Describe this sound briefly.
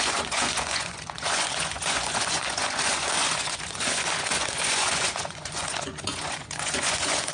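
Plastic poly mailer shipping bags crinkling as hands handle them and pull at one to open it: a dense run of irregular crackles.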